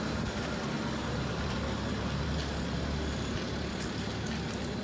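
A motor vehicle's engine running steadily nearby, a low even rumble.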